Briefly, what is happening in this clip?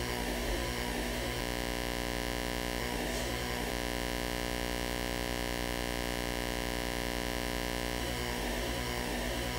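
Steady electrical hum and hiss from the recording chain, with a set of unchanging tones and no other sound.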